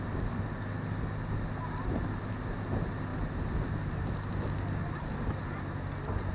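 River excursion boat's engine running with a steady low hum, over a haze of water and wind noise as the boat cruises.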